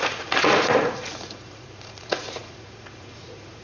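Paper record sleeve rustling and sliding as a sleeved vinyl LP is handled and lifted out of its box, loudest about half a second in, with a light tap a little after two seconds.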